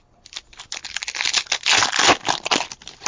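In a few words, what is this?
card pack wrapper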